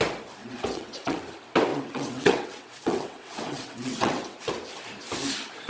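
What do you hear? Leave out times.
Punches landing on a hanging heavy bag and a freestanding punching bag.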